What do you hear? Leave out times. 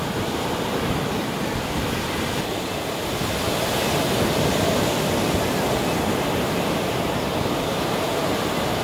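Sea waves breaking and washing up a sandy beach in a steady rush.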